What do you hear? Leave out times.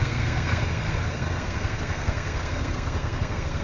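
Several ATV (quad bike) engines idling steadily together, a continuous low hum.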